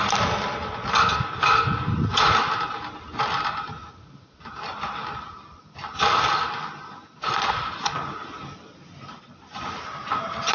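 Common hill myna making a run of sharp, harsh clicking calls, about ten uneven bursts with short quiet gaps between them.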